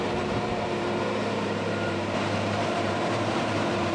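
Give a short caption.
Engine of a mobile boat hoist (travel lift) running steadily as the lift drives across the yard carrying a sailboat in its slings.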